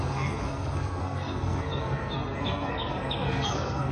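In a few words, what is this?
blowing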